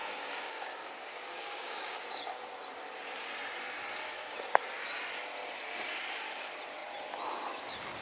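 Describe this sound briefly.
Steady outdoor background of insects buzzing, with a few short bird chirps and two sharp clicks.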